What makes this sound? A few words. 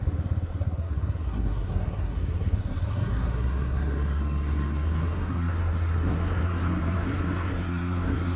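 motorcycle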